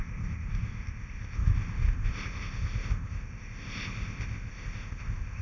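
Mountain bike rolling down a loose gravel and rock trail, tyres crunching and rattling over the stones, under a steady low wind rumble on the microphone.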